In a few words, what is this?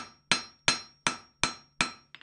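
hammer and anvil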